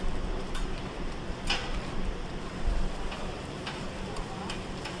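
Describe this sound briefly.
Rice sizzling on a hot steel teppanyaki griddle while metal spatulas scrape and tap against the plate in quick, uneven clicks.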